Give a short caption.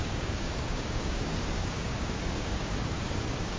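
Loud, steady static hiss, spread evenly from low to high pitch with no other sound over it.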